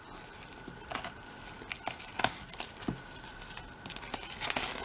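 Clear plastic shrink wrap crinkling and crackling as it is handled and peeled off a hardcover album, in irregular sharp crackles that come more often near the end.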